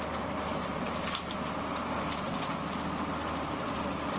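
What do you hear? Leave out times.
LS XR4040 compact tractor's diesel engine running steadily under load, driving a PTO rotary cutter (brush hog) through brush and vines, with scattered crackling as sticks and brush are chopped.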